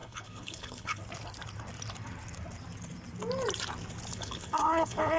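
Poultry calling around the water bowls: faint clicks, a short call a little before three and a half seconds in, then two loud harsh calls in quick succession about four and a half seconds in.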